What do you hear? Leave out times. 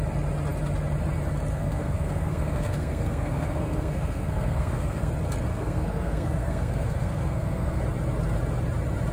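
Ford 7.3 Powerstroke turbo-diesel V8 in a 1996 F350 pulling steadily at highway speed, heard from inside the cab.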